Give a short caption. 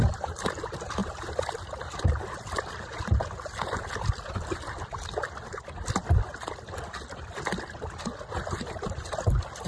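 Water slapping and lapping against a plastic kayak's hull as it moves over choppy water.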